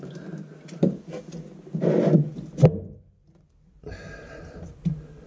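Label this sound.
sink drain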